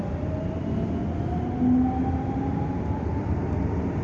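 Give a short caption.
Madrid Metro Line 7 train heard from inside the front car as it pulls away.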